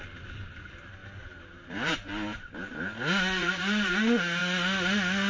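Yamaha YZ125's single-cylinder two-stroke engine under hard riding: it revs up sharply twice about two seconds in, then climbs to a high rev that holds for over two seconds before dropping off near the end.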